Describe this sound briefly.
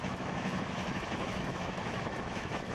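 Indian Railways express passenger train running along the track: a steady, even rumble of the moving coach with a faint hum.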